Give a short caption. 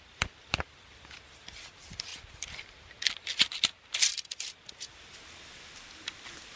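Irregular sharp clicks, taps and scrapes from handling a flintlock longrifle.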